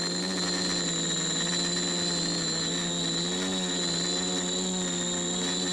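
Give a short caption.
A multirotor drone's electric motors and propellers buzzing loudly and close, as picked up by a camera mounted on the drone. The buzz holds a steady pitch that dips and rises briefly several times, with a thin high whine above it.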